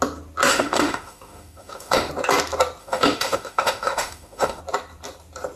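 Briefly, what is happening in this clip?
Small metal fasteners, valve cover bolts and hold-down strips, clinking and rattling as they are handled and set in place. It comes in two stretches of busy clatter with a pause between.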